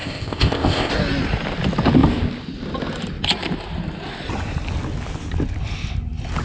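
Wind on the microphone and water lapping against a kayak's hull, with small handling knocks from the rod and reel and one sharp click about halfway through.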